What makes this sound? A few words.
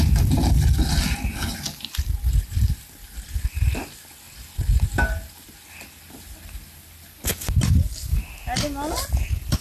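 digging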